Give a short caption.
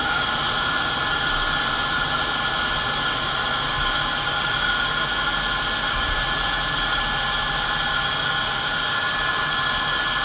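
Santoker Q5 coffee roaster running mid-roast: a steady mechanical whir with faint high whining tones from its fan and drum.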